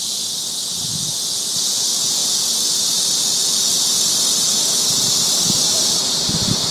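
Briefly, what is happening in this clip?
Insects chirping in a steady high-pitched chorus.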